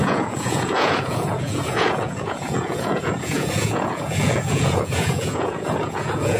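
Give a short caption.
Boeing CH-47 Chinook tandem-rotor helicopter hovering low at close range: its twin turboshaft engines and two rotors run loud and steady, with the rapid beat of the blades and a thin high whine.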